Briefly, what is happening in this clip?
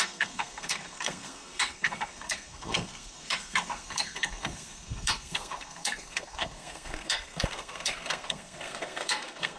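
High-lift jack being pumped, its pawls ratcheting up the steel bar in a run of sharp clicks.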